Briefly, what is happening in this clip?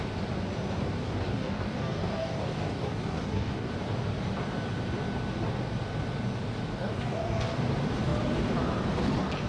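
Steady low rumble and hum of an underground metro platform, with a train standing at the platform doors.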